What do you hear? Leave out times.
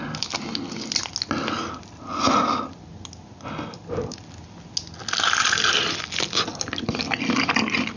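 Close-miked eating: crisp fried chicken coated in spicy tteokbokki sauce being bitten and chewed, with dense crackling crunches.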